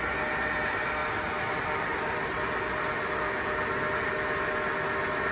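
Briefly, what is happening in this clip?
Steady machinery whir and hum with a constant high-pitched whine, unchanging throughout.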